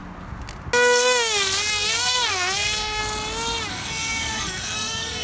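Small electric brushless motor and propeller of a radio-controlled paramotor (DX2205 2300KV motor) throttling up suddenly about half a second in for takeoff. It gives a loud buzzing whine that wavers up and down in pitch, then settles to a steadier, quieter whine as the paramotor flies.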